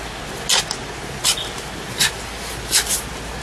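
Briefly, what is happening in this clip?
A rapid, high-pitched chirping trill repeats several times.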